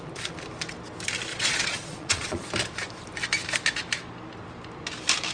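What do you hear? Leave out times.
Aluminium foil lining a baking dish crinkling and rustling in irregular bursts as raw ribeye steaks are handled and turned in their marinade, with a few sharp clicks. A faint steady hum runs underneath.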